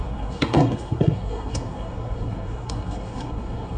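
A few clicks and knocks from handling the opened plastic casing of a Xiaomi handheld air pump and a tool against it, the loudest less than a second in and another soon after, then a few faint ticks.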